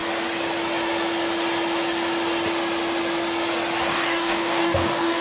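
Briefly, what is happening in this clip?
Vacuum cleaner running with a steady motor hum and suction noise as it is pushed over a hard floor.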